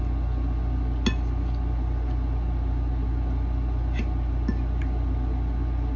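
A metal fork clinking against a plate a few times as noodles are scooped up, the sharpest clink about a second in. A steady low hum runs underneath.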